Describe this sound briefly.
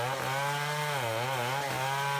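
Stihl 070 two-stroke chainsaw running at full throttle while cutting a large log, its pitch holding steady with a slight waver.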